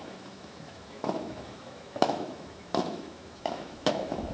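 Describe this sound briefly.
Padel rally.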